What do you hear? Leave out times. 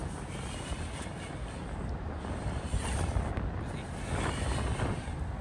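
Wind buffeting the microphone, a steady low rumbling noise that swells in gusts a couple of times.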